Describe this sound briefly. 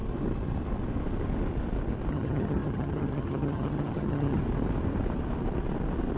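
Kawasaki Versys motorcycle cruising at a steady highway speed: engine drone mixed with heavy wind rush over the microphone, unchanging throughout.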